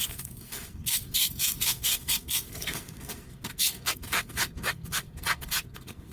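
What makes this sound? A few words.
raking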